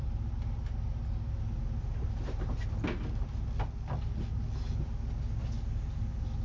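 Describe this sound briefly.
Boat engine running steadily at trolling speed, a constant low drone.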